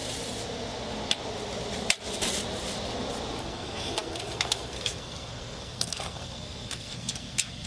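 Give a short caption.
Plastic bag and bubble wrap crinkling and rustling as they are handled and pulled off a license plate frame, with scattered small crackles and taps.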